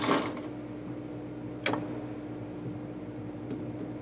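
Brief handling noises on a drafting table: a short clatter at the start, then a single sharp click just under two seconds in, over a steady low hum.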